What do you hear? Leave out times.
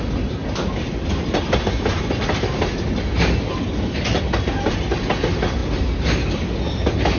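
Freight train tank cars rolling past at close range: a steady low rumble of steel wheels on rail, with repeated irregular clicks and knocks as the wheels cross rail joints.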